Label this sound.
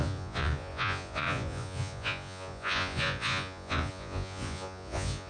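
rolling pin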